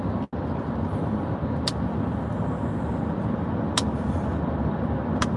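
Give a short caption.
Steady low road and engine rumble inside a moving car's cabin.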